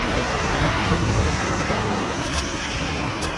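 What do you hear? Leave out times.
Motorcycle engines idling at a standstill under a steady, dense rumbling noise.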